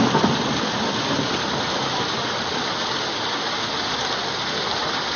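Small garden waterfall cascading over rocks, a steady rush of falling water.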